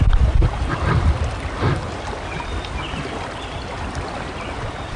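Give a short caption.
Creek water rushing steadily over riffles.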